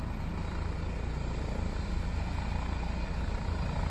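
Helicopter running on the ground with its rotors turning: a steady low whir of rotor and turbine.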